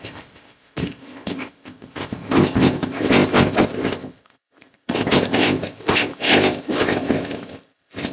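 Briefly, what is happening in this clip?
Steel window regulator and motor assembly being worked out of a truck door: irregular metal clanking, rattling and scraping against the door's sheet-metal shell, in several spells with short pauses between them.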